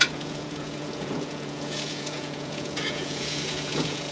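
Leftover hash browns sizzling quietly in a frying pan, with a single sharp click just after the start.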